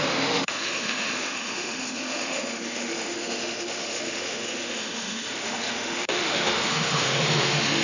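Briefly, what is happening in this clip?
OO-gauge Hornby Caley Single 4-2-2 model locomotive running at speed on a layout: the whirr of its small electric motor and the rattle of wheels on the track. The sound rises and falls in loudness.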